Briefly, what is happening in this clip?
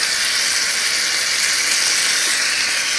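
Chicken pieces frying in a tiny stainless-steel saucepan over a small gas flame, sizzling steadily.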